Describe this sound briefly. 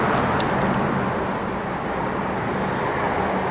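Street traffic noise: a steady hum of passing cars.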